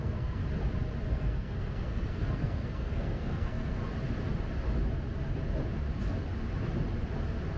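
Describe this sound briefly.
Budapest Millennium Underground (M1) metro car running between stations, heard from inside the car: a steady, loud rumble of wheels on rail with faint steady whines above it.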